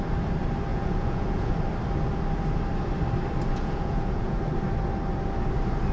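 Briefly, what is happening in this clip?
Steady engine and road drone inside a lorry's cab at motorway speed, with a thin steady whine running through it.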